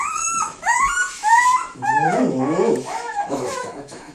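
Newborn golden retriever puppy crying: a quick run of short, high-pitched whimpers that rise and fall, then a lower, wavering cry about two seconds in, trailing off into softer sounds.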